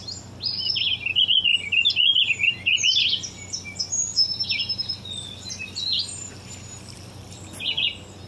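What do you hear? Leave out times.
Birds singing and calling: a continuous mix of chirps, quick repeated notes and warbling trills.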